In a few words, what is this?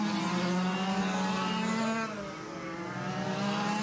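RC car engine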